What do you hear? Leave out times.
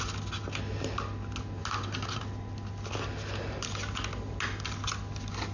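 Scattered plastic clicks and short scrapes of a universal travel adapter being handled, its spring-loaded plug sliders pushed in and out.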